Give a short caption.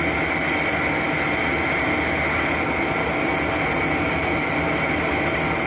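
Large metal lathe running with a DC motor housing spinning in its chuck while a boring bar machines it: a steady mechanical din with a high whine.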